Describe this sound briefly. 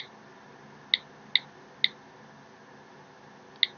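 iPhone keyboard click sounds from the phone's speaker, one short click for each key entered during flick typing. There are about eleven clicks at irregular intervals, some in quick pairs, over near silence.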